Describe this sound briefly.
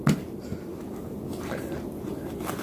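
Scissors cutting through a stiff sheet from a taken-apart keyboard: a few scattered sharp snaps.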